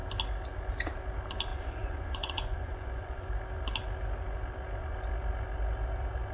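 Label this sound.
mouse click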